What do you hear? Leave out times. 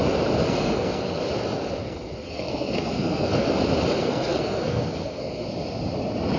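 Small sea waves breaking and washing up a sandy beach.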